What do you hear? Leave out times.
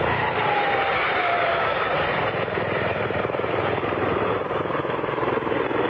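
Helicopter flying low past the microphone.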